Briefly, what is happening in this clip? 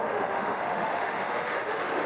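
Steady jet noise from a J-10 fighter jet's single engine as it flies overhead.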